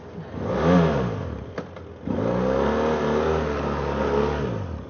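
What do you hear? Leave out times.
BMW F800GS parallel-twin engine pulling away and accelerating.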